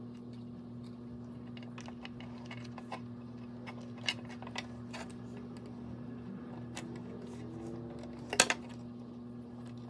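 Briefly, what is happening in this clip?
Small scattered clicks and taps from hands handling the jointed sections of a homemade swimbait lure and its joint hardware on a wooden table, over a steady low hum.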